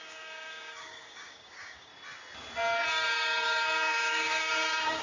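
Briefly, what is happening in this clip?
Indian Railways locomotive horn: a fainter sustained blast that dies away.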